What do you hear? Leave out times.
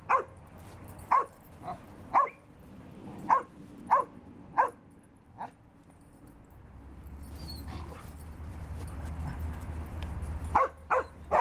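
A dog barking in play.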